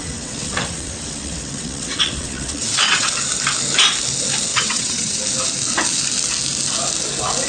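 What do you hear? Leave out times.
Chicken yakitori skewers sizzling over a binchotan charcoal grill, with scattered light clinks and taps.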